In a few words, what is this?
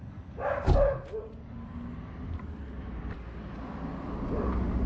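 dog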